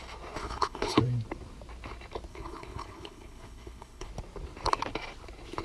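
Handling noise of small wires and a plastic plug connector: scattered clicks and short rustling scrapes as a camera lead is plugged into a small FPV video transmitter.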